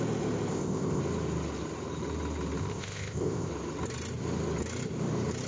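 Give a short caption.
Massey Ferguson 7250 tractor's three-cylinder diesel engine running with its silencer removed, so the exhaust sounds straight out and harsh.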